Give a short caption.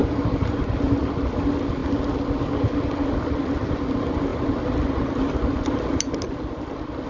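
Bicycle riding along an asphalt path: steady tyre and wind noise with a faint low hum underneath.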